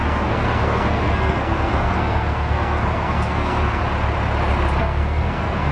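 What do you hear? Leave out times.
Wacker Neuson 8003 excavator's diesel engine running steadily under hydraulic work as the arm and bucket move.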